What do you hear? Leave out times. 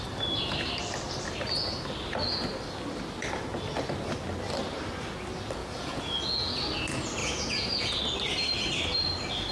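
Sharp plastic clicks and rattles from car-door wiring connectors and harness clips being handled and unplugged.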